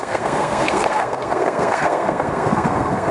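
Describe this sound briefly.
Skateboard wheels rolling over rough concrete while the skater pushes, with a few sharp clicks.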